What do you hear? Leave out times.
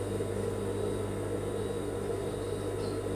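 Industrial sewing machine motor humming steadily, with no clear stitching rhythm.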